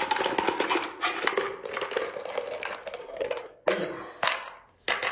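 Abalone in their shells and sauce being tipped out of a glass jar onto a tray: a run of dense clattering and small clicks, then a few separate knocks near the end.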